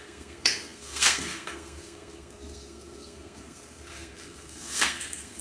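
Glass jar of dried basil being shaken over a bowl of chicken, giving a few short sharp clicks and taps: one about half a second in, another half a second later and one more near the end.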